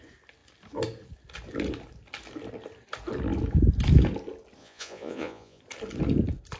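A wet rubber toy-fish skin being scrubbed and squeezed with a wipe in a sink of soapy water: irregular squelching and sloshing, loudest about three and a half seconds in.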